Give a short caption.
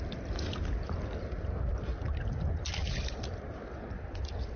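Mandarin fish and other freshly caught fish flopping and splashing in shallow, slushy water among broken ice.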